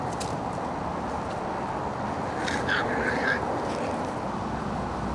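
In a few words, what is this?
puppy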